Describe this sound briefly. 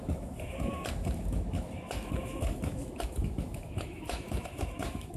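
Kick scooter's small wheels rolling over a concrete sidewalk, giving a rapid, irregular clatter of clicks and knocks. A steady high buzz comes and goes behind it.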